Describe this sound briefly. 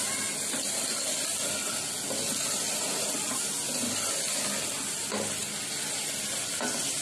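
Raw mutton pieces searing and sizzling in hot oil with fried onions and spices in a pressure cooker, just after going in, stirred with a wooden spatula that now and then knocks against the pot.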